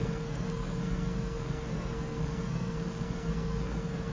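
Steady mechanical background hum and hiss with a constant mid-pitched tone, and faint clicks about half a second in.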